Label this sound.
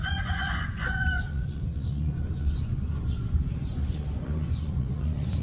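rooster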